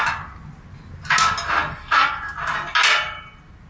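Several sharp metal clanks and scrapes with a short ring, the loudest about one and a half seconds in and another near three seconds. This is the secondary-air damper of a homemade rocket wood stove being worked open, the air that feeds the stove's pyrolysis afterburn.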